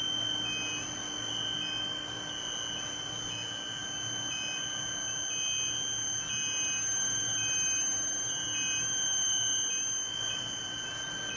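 Induction heating furnace running: a steady high-pitched electrical whine of several fixed tones over a low hum, with one tone pulsing on and off about once a second.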